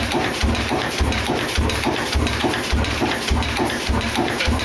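40hp Blackstone spring-injection oil engine running steadily, a low beat repeating evenly a little under twice a second under a fast clatter of valve gear and injection.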